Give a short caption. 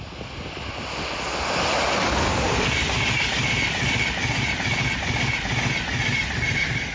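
An LNER Class 91 electric locomotive and its Mark 4 coaches pass close by on an electrified main line.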